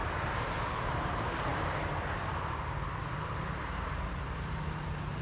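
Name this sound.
traffic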